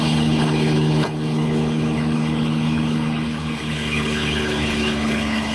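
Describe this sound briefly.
Three-cylinder Detroit Diesel engine powering a sawmill, running steadily throughout.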